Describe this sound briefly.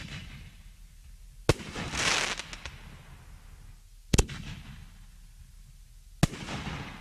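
Reloadable fireworks artillery shells being fired one after another.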